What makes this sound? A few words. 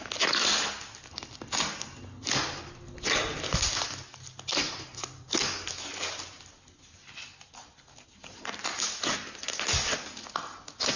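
slime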